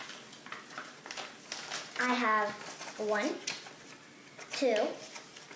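Sheet of paper folded into a small book, rustling and crackling with small clicks as it is handled and its pages are turned, under a child's voice that begins counting the pages.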